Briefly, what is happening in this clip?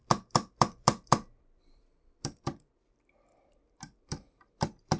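Small hammer tapping exhaust pipes into place on a scale-model motorcycle engine.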